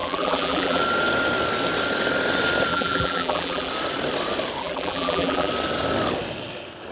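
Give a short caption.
Drift kart's engine revved hard and held, over and over in about seven runs with short let-offs.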